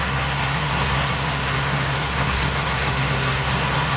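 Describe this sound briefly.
Mitsubishi Lancer Evolution VIII's turbocharged 4G63 inline-four idling steadily on its newly installed fuel system, while its fuel pressure regulator is set at idle.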